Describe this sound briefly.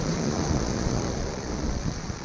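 Loud, steady rushing roar of big whitewater rapids heard from inside them aboard an open canoe, waves breaking close around the boat, with wind rumbling on the microphone.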